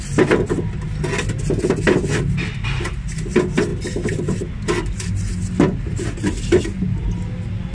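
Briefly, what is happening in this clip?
Stiff bristle brush scrubbing carbon off a diesel-soaked EGR valve housing: irregular wet scrubbing strokes with a few sharper scrapes, over a steady low hum.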